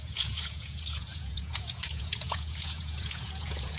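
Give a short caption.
Wet mud and water-hyacinth plants being handled.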